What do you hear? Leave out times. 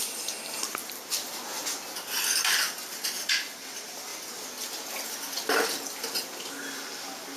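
Liquid glaze sloshing and dripping as small fired clay pieces are dipped by hand into a large tub of glaze, with scattered sharp clinks and knocks of the ceramic pieces.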